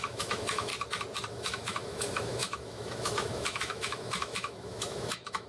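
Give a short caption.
Typing on a Redragon K553 mechanical keyboard with Outemu Blue clicky switches.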